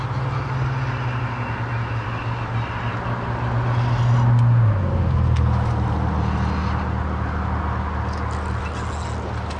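A road vehicle passing on the highway beside the river: a low engine drone that grows louder to a peak about four and a half seconds in, drops in pitch as it goes by, then carries on lower and fainter. The river current makes a steady hiss underneath.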